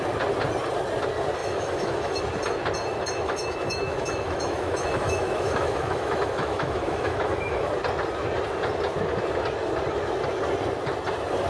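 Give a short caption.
Steady din of fairground ride machinery running, a continuous rumbling clatter with scattered sharp clicks and rattles.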